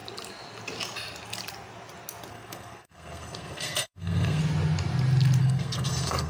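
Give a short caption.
Steel ladle stirring thin tomato gravy in an aluminium kadhai: liquid sloshing and metal scraping and clinking on the pan.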